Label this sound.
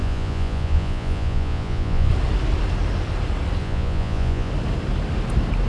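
vehicle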